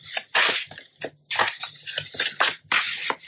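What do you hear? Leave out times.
Paper and chipboard tags being handled on a cutting mat: rustling, sliding and quick light taps as the tags are set into card pockets and pressed down.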